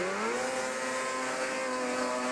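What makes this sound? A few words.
snowmobile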